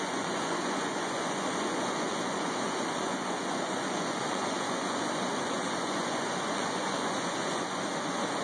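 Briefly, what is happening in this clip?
Steady rush of river water pouring over a dam and churning into whitewater below it.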